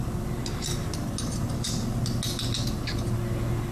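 Light clicks and taps of a bent thin metal plate handled against an Arca-Swiss camera plate as it is fitted over the screw, a scattered series of small hard contacts over about two and a half seconds.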